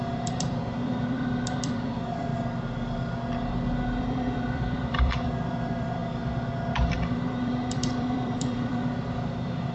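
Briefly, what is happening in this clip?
Computer mouse button clicks, several in quick pairs.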